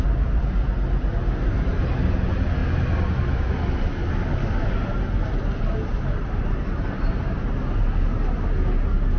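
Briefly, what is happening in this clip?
Downtown street ambience: a steady low rumble of road traffic, with indistinct voices of people nearby.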